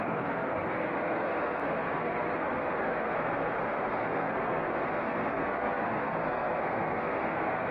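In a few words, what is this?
jet engine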